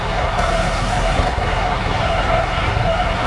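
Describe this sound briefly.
Loncin G420 14-horsepower single-cylinder petrol engine of a pressure washer, running under auto throttle control.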